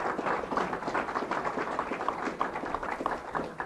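Audience applauding: many hands clapping in a dense, even patter that eases off near the end.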